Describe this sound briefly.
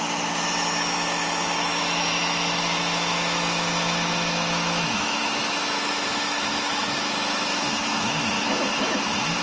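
Bosch Colt trim router running steadily with a 1/32-inch single-flute bit as an OX CNC cuts foam board, over the steady sound of a shop vacuum.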